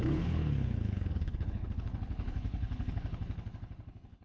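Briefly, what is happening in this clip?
ATV engine running with an even pulsing beat.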